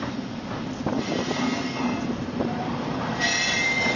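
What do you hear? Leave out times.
Class 60 diesel locomotive 60062 approaching and passing.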